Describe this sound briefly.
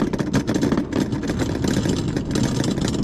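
Wiegand summer bobsled running down its metal trough: a steady rolling rumble from the sled's wheels on the track, with many small rattles and knocks.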